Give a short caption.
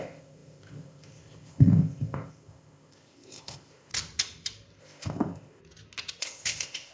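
Kitchen knife cutting peeled raw potatoes into fry sticks on a wooden cutting board: irregular knocks of the blade going through the potato onto the board, some coming in quick runs of several strokes.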